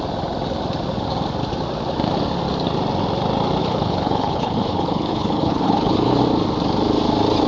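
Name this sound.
motorcycle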